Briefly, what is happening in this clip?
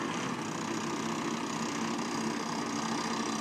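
Engine of a large radio-controlled Tiger Moth biplane model running at low throttle, growing steadily louder as the model lands and taxis closer.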